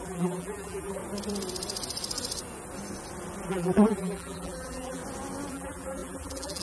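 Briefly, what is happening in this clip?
Summer meadow insects.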